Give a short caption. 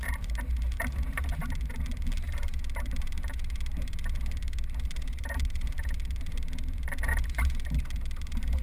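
Steady low rumble of an inflatable boat under way: wind buffeting the bow-mounted microphone together with the boat's engine, with occasional short gusts.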